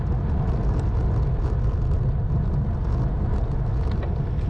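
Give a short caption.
Wind buffeting the microphone of a camera riding on a bicycle, with tyre and road rumble.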